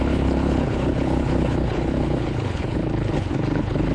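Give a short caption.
Off-road vehicle's engine running hard at speed across sand, its pitch rising and falling with the throttle.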